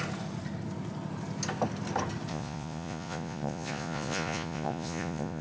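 Light metal clicks and knocks as a wire crab pot and its bait cage are handled, a few scattered taps over a steady low hum.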